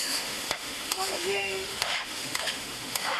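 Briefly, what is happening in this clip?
A spatula stirring small fish frying in a stainless steel wok, with a steady sizzle and repeated irregular scrapes and taps of the spatula against the pan.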